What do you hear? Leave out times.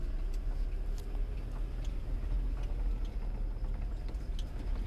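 Car interior noise while driving along a dirt track: a steady low engine and road rumble, with scattered knocks and rattles from bumps in the track.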